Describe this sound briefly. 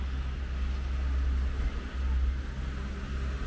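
Street traffic with a low rumble.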